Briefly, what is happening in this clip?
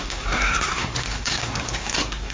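Plastic grocery bags and food packaging rustling and crinkling as groceries are handled, in several separate spells with quieter gaps between.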